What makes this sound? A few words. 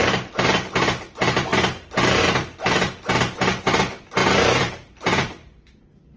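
airsoft gun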